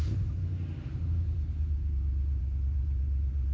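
Pickup truck engine running with a loud, deep, steady rumble, heard close to the vehicle; it starts abruptly just after the start and cuts off suddenly near the end.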